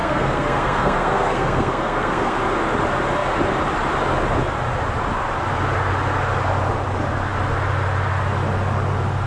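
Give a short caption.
Chevrolet Nova's engine and exhaust droning steadily as the car cruises, with road and wind noise.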